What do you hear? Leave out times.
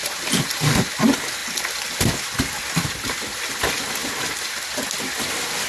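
Knocks, thuds and rustling as cut banana stalks and leaves are handled and packed into a woven basket.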